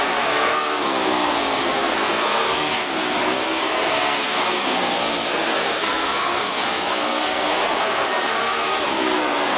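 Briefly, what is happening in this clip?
Several quarter midget race cars' small single-cylinder engines running hard in a pack, their pitch rising and falling over and over as they lap the oval.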